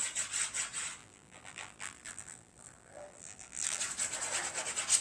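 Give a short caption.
The tip of a liquid-glue bottle rubbed back and forth across a sheet of patterned paper, in several bursts of quick scratchy strokes.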